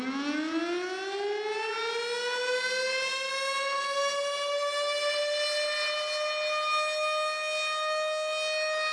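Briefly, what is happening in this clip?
Civil defense alert siren sounding the earthquake warning.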